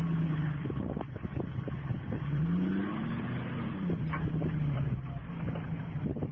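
Land Rover engine running, revving up once about halfway through and settling back to a steady note, with a few sharp knocks over it.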